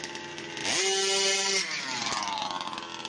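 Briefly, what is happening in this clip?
Small two-stroke engine of a large-scale gas RC buggy being driven hard, its pitch climbing and falling over and over as the throttle is worked.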